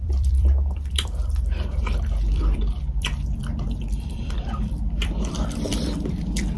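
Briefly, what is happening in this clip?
Close-up eating sounds: wet chewing and lip-smacking clicks from two people eating rice and chicken curry by hand, over a steady low hum.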